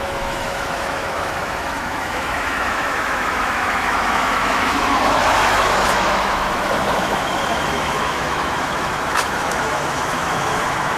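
Tram running along the track, growing steadily louder, with a faint motor whine in the middle and one sharp click about nine seconds in.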